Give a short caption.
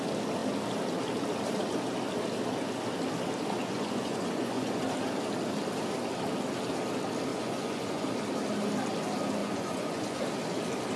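Steady running and trickling water in a live seafood tank holding king crabs, with faint market chatter.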